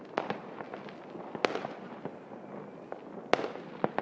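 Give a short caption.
New Year's fireworks and firecrackers going off.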